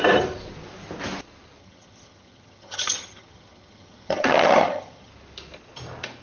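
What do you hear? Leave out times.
Steel lathe carriage parts being handled during disassembly.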